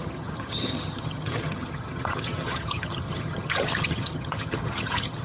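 Boots splashing and sloshing step by step through a shallow, rocky creek, with a single sharp knock about two seconds in and a few lighter clicks later on.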